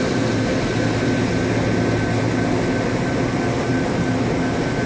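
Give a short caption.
Steady running noise of a sternwheel paddleboat underway: a constant mechanical drone with a thin, steady high whine over it, together with the churning of the turning paddlewheel.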